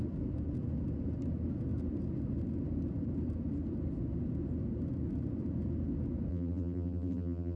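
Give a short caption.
Steady low rumble of a Boeing 737-800's CFM56 engines and airflow, heard from inside the passenger cabin, holding an even level throughout.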